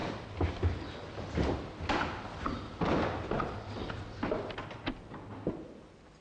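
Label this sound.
thuds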